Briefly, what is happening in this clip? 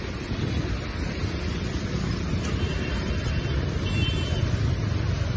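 Fast-flowing muddy floodwater rushing steadily, a continuous rush with a heavy low rumble that slowly grows louder.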